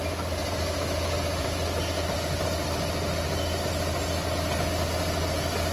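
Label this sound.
bulldozer engine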